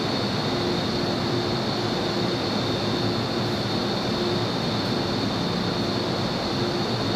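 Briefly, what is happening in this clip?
Steady station-platform ambience: an even, unchanging background noise with a constant high-pitched whine running through it.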